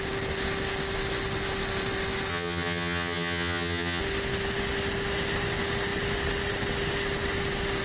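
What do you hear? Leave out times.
Radio-controlled model airplane's motor and propeller running at a steady pitch, heard from the onboard camera, with constant wind rush over the microphone.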